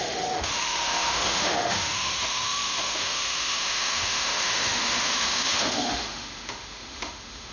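Carpet extraction wand spraying hot water and sucking it back up off the carpet, a steady loud hiss. The hiss cuts off about six seconds in, leaving a quieter stretch with a few clicks as the wand comes off the carpet.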